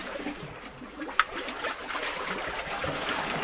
Nallikarin majakka, Oulu, Finland - Waves hitting the breakwater
Waves hitting the breakwater and going through a hole under the rocks at Nallikari beach. Recorded with Zoom H5 with default X/Y capsule. Wind rumble removed in post.
7 May 2020, ~22:00